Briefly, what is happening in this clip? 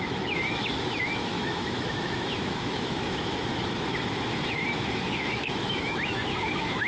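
Outdoor ambience at a savanna watering hole: many short bird chirps and calls scattered throughout, over a steady background hiss.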